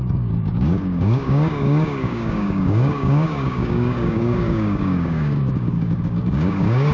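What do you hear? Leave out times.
Polaris mountain snowmobile engine revving up and down again and again as the throttle is worked through deep powder.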